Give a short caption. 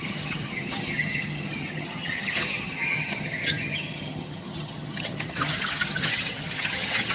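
Hands washing vegetables in water inside a clay pot.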